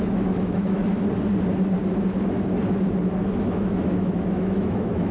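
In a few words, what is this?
road traffic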